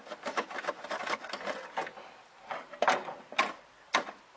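Metal clicking and knocking from a wrench worked on a stuck stud of a mower's air filter housing: a quick run of light clicks, then a few louder, sharper knocks.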